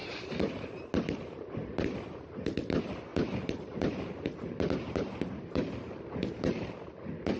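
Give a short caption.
A 100-shot consumer fireworks cake firing: dozens of shots in quick, uneven succession, each a sharp launch report or burst, with several stretches of denser hiss and crackle as the effects break.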